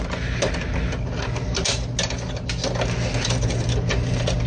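Small plastic clicks and light rattling from hands working the scanner's wiring and ribbon-cable connectors inside a partly disassembled Canon Pixma MG5220 inkjet printer, with a sharper click a little under two seconds in. A low steady hum runs underneath.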